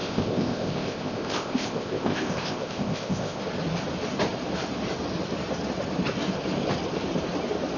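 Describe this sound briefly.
Metre-gauge passenger train running along the track, heard from aboard a coach: a steady rumble of wheels on rail with frequent clickety-clack clicks over the rail joints.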